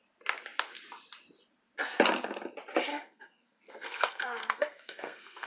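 A boy's voice speaking in short, broken stretches, with handling noise from ingredient containers and bags: brief sharp rustles and knocks, the loudest about two seconds in.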